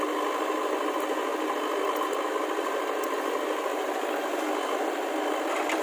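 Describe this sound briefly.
Diesel engine of a JCB 3DX backhoe loader running steadily under work as it digs and loads soil, sounding thin with little low end. Scattered clicks and rattles come through over it.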